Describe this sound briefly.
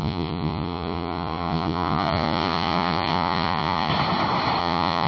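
Steady rushing of a moving passenger train's wheels and wind at an open coach door.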